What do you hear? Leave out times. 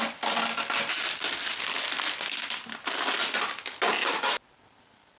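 Masking paper and masking tape being peeled off a vehicle's bodywork: paper crinkling and tearing in quick, irregular rips.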